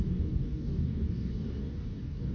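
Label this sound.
heavy equipment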